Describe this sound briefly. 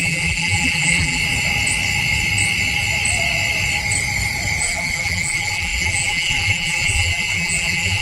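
Steady insect chorus: several high buzzing tones held without a break, the highest of them pulsing evenly, over a low rumble.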